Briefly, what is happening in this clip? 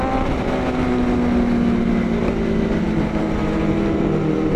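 Sport bike engine running hard at highway speed with wind rushing over the microphone.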